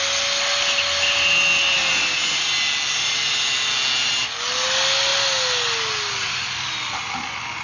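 Angle grinder with a cut-off disc cutting through a scooter's stock exhaust pipe, a loud grinding hiss over a high motor whine. About halfway through the sound breaks off briefly and starts again. The motor then winds down, its whine falling and the noise fading toward the end.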